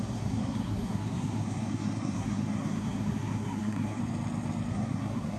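Steady mechanical hum with a constant low tone, a motor running evenly without change, heard while diesel is pumped into a school bus.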